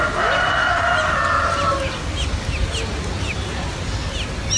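Nestlings begging at the nest as the adult bird feeds them: a harsh, chattering chorus for about two seconds, then short falling cheeps about three a second.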